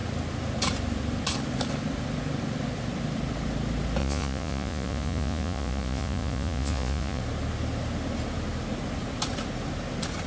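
A metal-bladed digging tool striking and scraping sand and gravel, giving about eight sharp, separate clinks, the loudest about a second in. A steady low drone runs underneath.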